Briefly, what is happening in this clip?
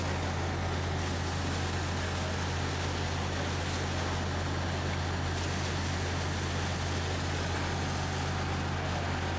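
Fire trucks' diesel engines running steadily, a low hum under a constant rushing noise.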